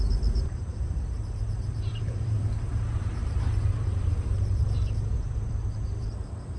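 Insects chirping in a steady chorus of rapid high pulses, with a low rumble underneath.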